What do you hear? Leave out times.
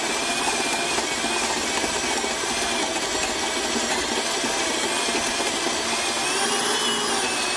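Porter Cable 7514 half-inch drill running continuously, boring a dull 1.5-inch spade bit into wood under heavy hand pressure. The motor whine rises and falls in pitch a few times as the load changes.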